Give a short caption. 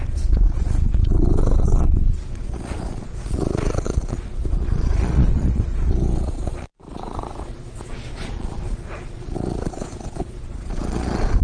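Domestic cat purring, a continuous low rumble that swells and fades in slow cycles as the cat breathes in and out.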